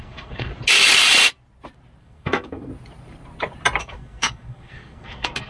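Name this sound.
cordless driver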